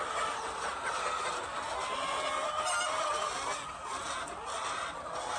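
A flock of laying hens clucking and calling in overlapping chatter, with one louder call about three seconds in.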